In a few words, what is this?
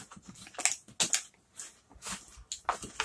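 plastic packaging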